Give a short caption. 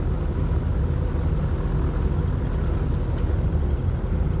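Bass boat's outboard motor running steadily under way, a loud even drone with a rush of wind and water noise over it.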